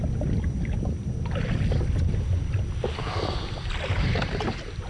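Water slapping and lapping against the hull of a jet ski sitting still on the sea, with wind buffeting the microphone in a constant low rumble.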